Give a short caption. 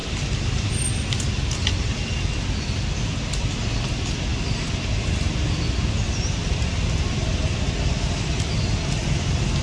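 Outdoor background.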